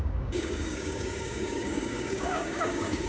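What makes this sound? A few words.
water tap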